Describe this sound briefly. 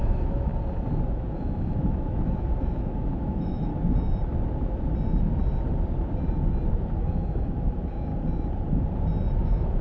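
Airflow rushing over a hang glider's wing-mounted camera microphone in flight, a steady deep wind roar. Over it runs a steady whistling tone that wavers slightly in pitch, with faint short high beeps now and then.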